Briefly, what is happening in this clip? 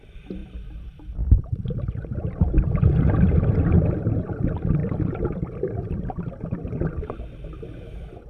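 Scuba diver breathing through a regulator underwater.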